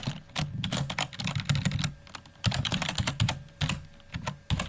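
Typing on a computer keyboard: quick, irregular runs of key clicks with a couple of short pauses.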